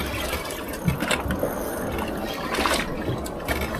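Water lapping against the hull of a small boat, with a couple of sharper slaps.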